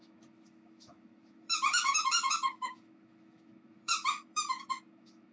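A plush cat toy's sound chip chirping: a quick run of high, evenly pulsed chirps lasting about a second, then two shorter runs near the end.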